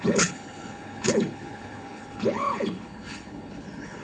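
Stepper motors of a 4-axis soldering robot making short point-to-point moves of the soldering head. Each move is a brief whine that rises and falls in pitch, four of them, the last, about two and a half seconds in, longer and higher. A thin steady high tone runs underneath.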